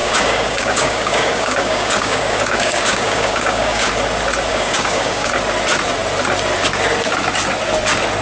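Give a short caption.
Inkjet printer printing: the printhead carriage runs back and forth over a steady motor hum.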